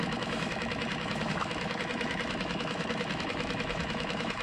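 Small boat motor running steadily, with a fast even rhythm.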